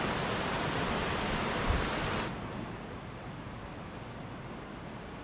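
Mountain stream rushing over rocks and small rapids, a steady full splashing hiss. About two seconds in it cuts abruptly to a softer, duller flow of water, with a brief low thump just before the change.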